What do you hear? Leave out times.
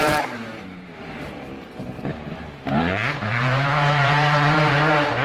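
KTM dirt bike engine revving hard as the bike approaches.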